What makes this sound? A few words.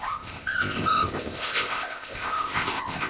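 puppy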